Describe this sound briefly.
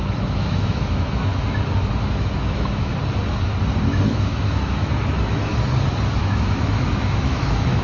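Dense city road traffic: cars, taxis and motor scooters running and passing.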